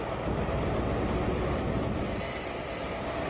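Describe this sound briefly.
An InterCity 125 (HST) with Class 43 power car 43272 runs slowly past, its diesel engine and wheels rumbling.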